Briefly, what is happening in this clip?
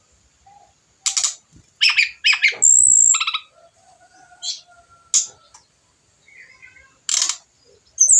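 Caged brown-chested jungle flycatcher calling, stirred up by a female placed beside the male.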